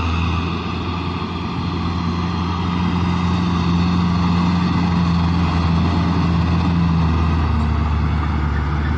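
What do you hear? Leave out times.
Kubota M6040SU tractor's diesel engine running under load as it drives a rotavator through wet mud.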